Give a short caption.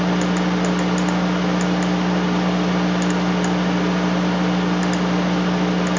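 Scattered faint clicks from working a computer by mouse and keys, over a steady low electrical hum.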